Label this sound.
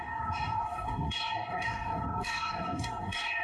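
temple bell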